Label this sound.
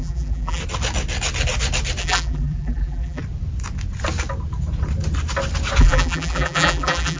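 emery board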